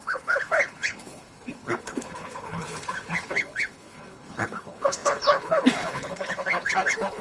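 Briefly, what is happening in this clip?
Domestic geese honking: scattered single calls.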